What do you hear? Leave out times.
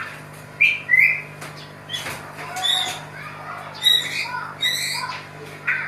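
White-rumped shama singing at mating time: a long, varied run of whistled glides, short chirps and harsh squawks.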